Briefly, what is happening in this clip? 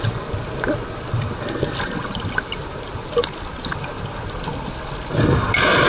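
Dolphins whistling underwater.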